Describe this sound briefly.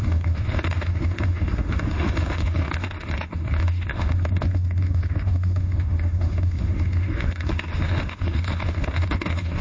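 Steady low rumble of wind and vibration through a seat-mounted GoPro HD2 on a bike riding a rough trail, with constant small knocks and rattles from the bumps.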